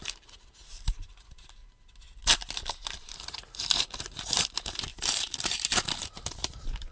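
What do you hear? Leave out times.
A 2023 Topps Archives baseball card pack wrapper being ripped open and crinkled by hand.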